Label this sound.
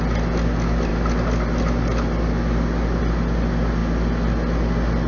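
ratchet wrench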